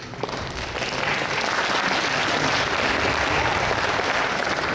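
Theatre audience applauding: the clapping builds within the first second, holds steady, and begins to fade near the end.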